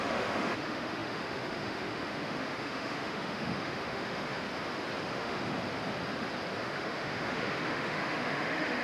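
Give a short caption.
Steady waterside background noise, an even rushing hiss without clear tones.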